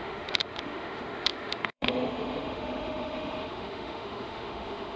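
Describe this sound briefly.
Outdoor riverside ambience with a steady, distant engine hum, broken by several brief dead-silent dropouts and a few short clicks.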